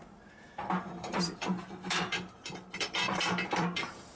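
Heavy steel parts clinking and scraping against each other as a half of a Yamaha XS650 crankshaft and a steel brake disc are handled and lifted off a hydraulic press bed. There is a knock at the start, then a quick run of clinks with a low ringing note under them.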